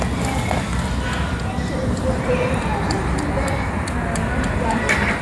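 A cat lapping milk from a small carton: soft, quick licking clicks over a low steady background hum.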